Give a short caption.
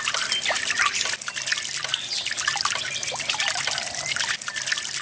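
Water falling from a fountain spout and splashing steadily into a shallow pond.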